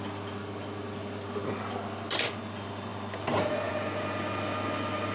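Metal lathe starting up: a sharp clack about two seconds in, then a second later the spindle and three-jaw chuck spin up and run with a steady whine, over a low steady hum.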